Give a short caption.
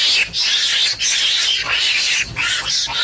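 Mongoose lure call.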